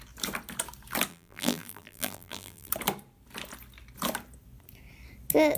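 Clear orange slime squeezed and pressed between hands, making irregular wet clicks and pops, about two or three a second.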